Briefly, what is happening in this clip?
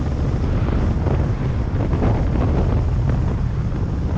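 Steady wind buffeting on the microphone of a camera on a moving car, over the low rumble of the car driving along the road.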